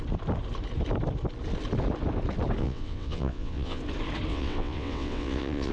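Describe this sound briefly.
Wind buffeting an action camera's microphone on a moving mountain bike, a steady rumble.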